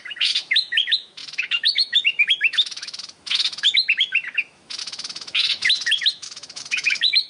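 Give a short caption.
Caged bulbul calling excitedly: quick runs of notes that fall in pitch, mixed with harsh, raspy chattering, in repeated bursts with short pauses.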